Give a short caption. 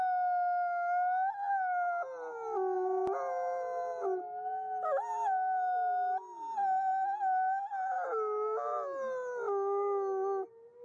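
White wolf howling: long, drawn-out howls held on a steady pitch, often with two notes sounding at once.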